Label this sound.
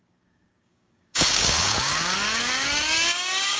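fidget spinner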